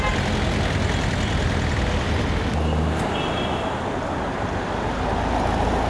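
Loud, steady road traffic: car engines and tyre noise of cars driving close by in slow city traffic.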